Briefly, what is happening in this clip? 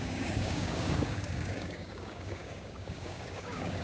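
Wind buffeting the microphone with a steady low rumble over small waves lapping on a sandy lake shore.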